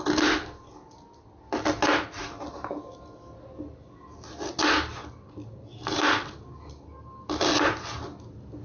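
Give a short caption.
A kitchen knife chopping onion on a cutting board.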